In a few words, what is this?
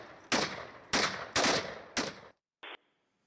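gunshot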